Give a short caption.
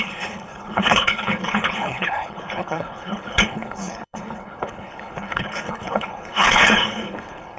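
Irregular clicks, knocks and scraping as a sewer inspection camera's push cable is pushed in and pulled back in a pipe.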